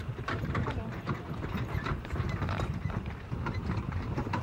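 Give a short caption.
A flock of Heidschnucken moorland sheep and goats.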